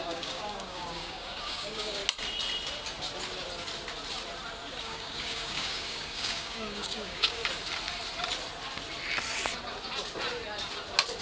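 Background chatter of several voices over steady street noise, broken by a few sharp clicks.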